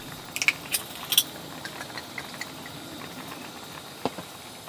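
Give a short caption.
Pot of spicy fish roe soup boiling on a camping gas stove: a steady bubbling hiss. Sharp clinks break in a few times.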